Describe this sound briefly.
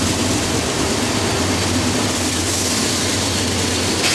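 Norfolk Southern diesel-electric freight locomotive passing close by, its engine a steady low drone over rolling wheel and rail noise.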